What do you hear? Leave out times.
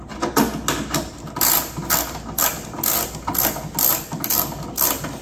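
Hand ratchet with a 15 mm socket clicking as it tightens the bolts of a new engine mount.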